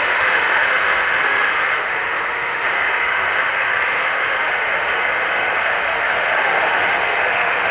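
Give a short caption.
Heavy diesel engines running steadily, a continuous mechanical drone with a low hum beneath it.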